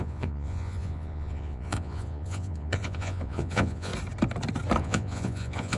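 Hard plastic trim panel and push clips being handled and pressed into place by hand: scattered clicks, knocks and scrapes of plastic, over a steady low hum.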